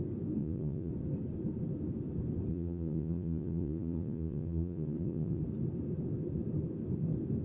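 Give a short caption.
Airbus A320 cabin noise in flight, heard from a window seat over the wing: a steady, even low rumble of engines and airflow.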